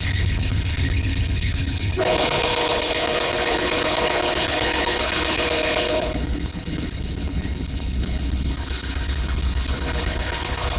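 Freight train with diesel locomotives passing close by with a steady low rumble. About one and a half seconds in, a locomotive air horn sounds one long chord for about four seconds, and then the rumble of the train goes on.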